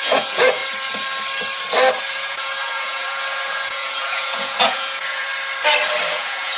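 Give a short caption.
Knocks of wooden parts being handled in a workshop.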